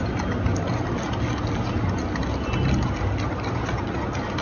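Wire hand whisk beating thick cake batter in a glass bowl, its wires clicking and scraping quickly against the glass, over a steady low hum.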